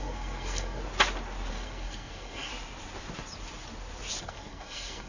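Paper rustling and a few scattered small clicks, pages of a book being leafed through to find the next passage to read, over a low steady hum of the room's sound system.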